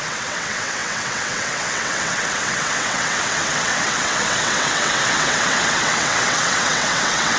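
Waterfall: a steady rush of falling water, growing gradually louder.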